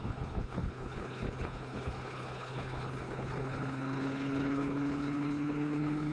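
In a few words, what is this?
motorcycle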